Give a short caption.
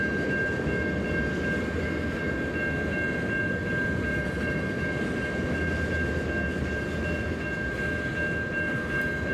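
Freight train of tank cars rolling past: a steady rumble of steel wheels on rail, with a steady high-pitched ringing tone over it.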